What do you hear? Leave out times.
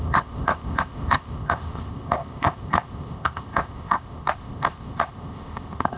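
A wooden baton repeatedly striking the spine of a Schrade Old Timer 169OT fixed-blade knife to drive it into a stick.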